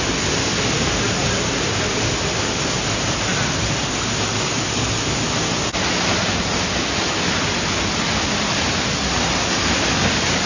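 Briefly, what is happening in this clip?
Hedge Creek Falls pouring into its rocky plunge pool close by: a loud, steady rush of falling and splashing water.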